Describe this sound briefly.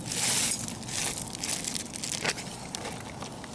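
Plastic instant-ramen packet crinkling as the dry, broken noodles are poured out of it into a steel pan.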